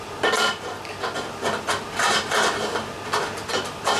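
Round aluminium joiner tube sliding and knocking inside a square aluminium antenna boom, metal scraping and clinking on metal. A sharp knock about half a second in is the loudest, followed by several lighter clinks and scrapes.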